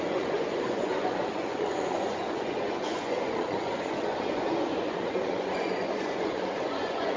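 Steady background din of a busy indoor food court, many distant voices and room noise blended into an even hum, with a few faint clicks of plastic forks on plates.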